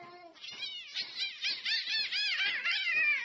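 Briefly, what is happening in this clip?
Two domestic cats yowling at each other in a standoff and fight.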